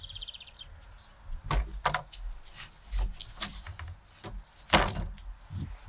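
A handful of sharp knocks and clinks as rusty metal rods are handled and set down in a ribbed metal tray, over a low rumble of wind on the microphone. Near the start, a short run of quick high chirps.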